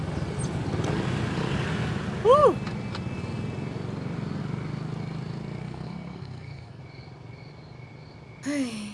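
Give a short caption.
Small motorbike engines starting and running as a group rides off.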